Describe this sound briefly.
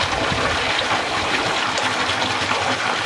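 Water pouring steadily from a stone village fountain into its trough.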